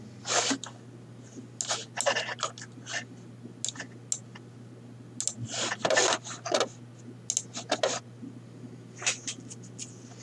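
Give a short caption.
Irregular clicks from a computer mouse and keyboard, with a few longer rustling bursts, over a steady low hum.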